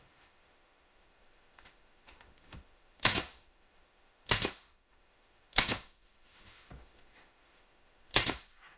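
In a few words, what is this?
brad nailer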